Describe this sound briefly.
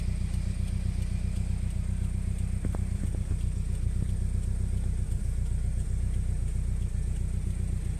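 Avo-turbocharged 2.0-litre flat-four engine of a Toyota GT86 idling steadily.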